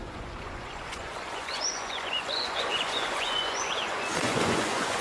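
Shallow creek water running over rocks, with a bird chirping several times in the middle and a short louder splash of water near the end.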